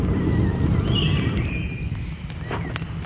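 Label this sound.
blowing on fire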